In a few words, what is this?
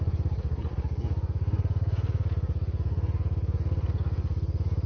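motorcycle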